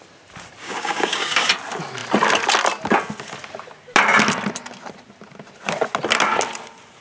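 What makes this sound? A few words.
hammer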